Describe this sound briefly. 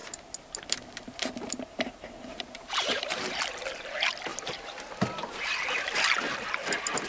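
Spinning reel's drag buzzing as a heavy fish takes line.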